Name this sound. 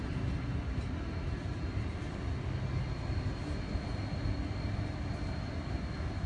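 freight train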